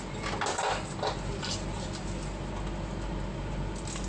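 Short handling clicks and rustles: a small cluster about a second in, the loudest, and one more near the end, as test leads and a small backlight tester are handled over a TV's metal back panel.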